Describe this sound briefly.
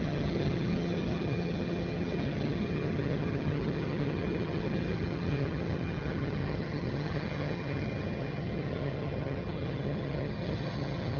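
Boeing 737 MAX's CFM LEAP-1B turbofans running at taxi thrust as the airliner rolls along the taxiway: a steady jet rumble with a faint whine. The sound slowly fades as the plane moves away.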